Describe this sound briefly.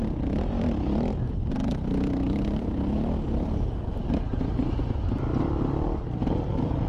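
KTM 450 EXC's single-cylinder four-stroke engine heard onboard, revving up and down again and again as the rider works the throttle and shifts gears.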